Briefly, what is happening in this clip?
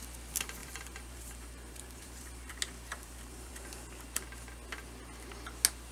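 Irregular small clicks, taps and brief scrapes of metal parts being handled as a spring-loaded primer probe shaft is worked into position on a reloading press.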